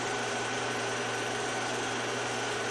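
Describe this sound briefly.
Film projector running: a loud, unchanging mechanical whir with a constant high tone over a low hum.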